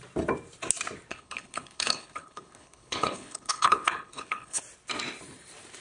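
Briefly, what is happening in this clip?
Metal clicks, clinks and knocks of a socket wrench and brake parts as a front brake caliper is unbolted with a 13 mm socket and the old brake pads are pulled out. Some of the clicks come in quick runs.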